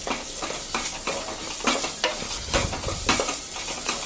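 Wooden spatula stirring onions and cumin seeds in a pressure cooker: faint, irregular scrapes and taps over a light sizzle of frying in ghee and oil.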